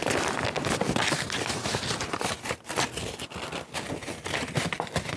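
A sheet of paper rustling and crinkling as it is folded by hand, in irregular crackly bursts.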